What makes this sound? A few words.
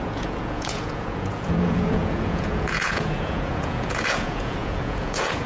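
Velcro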